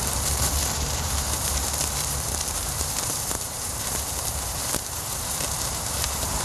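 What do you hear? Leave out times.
Open grill fire burning under a tomahawk steak: a steady hiss and low rumble of flames and sizzling, with a few faint crackles.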